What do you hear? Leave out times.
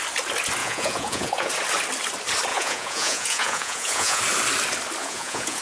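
Sea water lapping and splashing against a small boat's hull, with many small clicks and rustles of hands working hooks and line on a live squid.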